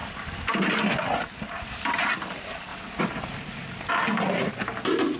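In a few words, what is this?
stirring pot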